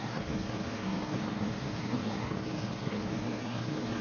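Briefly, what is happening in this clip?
Machinery inside the deck of the Silver Spade, a Bucyrus-Erie 1850-B stripping shovel, running: a loud, steady mechanical noise with a low hum underneath.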